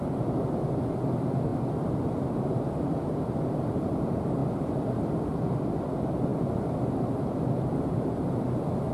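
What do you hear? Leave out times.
Steady low rumble of the Shin Nihonkai ferry Hamanasu's engines mixed with the rush of water churned white by its propellers alongside the quay as the ship gets under way.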